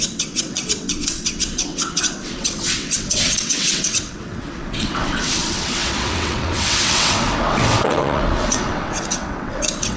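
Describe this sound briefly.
Grooming scissors snipping through a dog's coat in quick runs of rapid cuts, while the head is trimmed.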